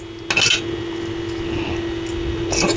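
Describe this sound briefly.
Sharp cracks of homemade match-head firecrackers popping on a tile floor under hammer blows.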